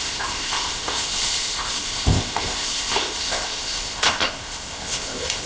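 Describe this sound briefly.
Diced pork and vegetables sizzling in hot oil in a pot as tongs stir them: a steady frying hiss.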